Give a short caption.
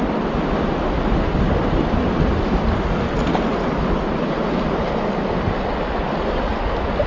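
Steady rush of a fast, shallow river running over rocks around a wading angler, with wind buffeting the microphone in a low rumble.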